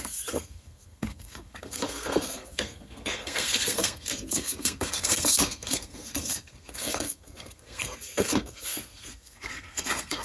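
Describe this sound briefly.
Paper record sleeves and a cardboard album jacket rustling, crinkling and scraping as a vinyl LP and its insert are handled and slid back into their sleeves, with irregular small taps throughout.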